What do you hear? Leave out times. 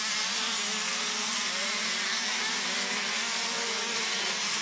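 Several youth motocross bikes racing together, their engines buzzing at once with pitches that rise and fall as the riders open and close the throttle.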